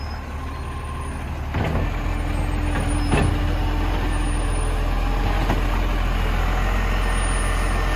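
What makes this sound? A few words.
garbage truck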